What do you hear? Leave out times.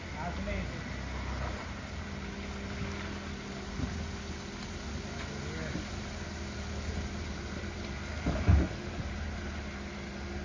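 Jeep Wrangler engine idling and taking short bursts of throttle as it crawls over rock ledges.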